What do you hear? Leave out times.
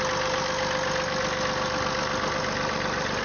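A 240 tractor's diesel engine running steadily at low throttle, driving a tubewell pump through its shaft under light load. A constant drone with a steady hum held over it.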